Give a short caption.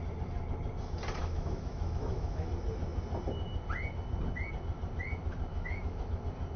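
Randen (Keifuku) tram running along the line, a steady low rumble of motors and wheels on the rails.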